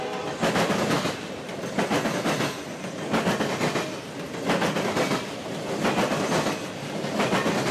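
A Triple Crown RoadRailer train rolling past, its trailers riding on steel-wheeled rail bogies, with wheels clacking over rail joints in a steady rhythm, a loud group of clacks about every second.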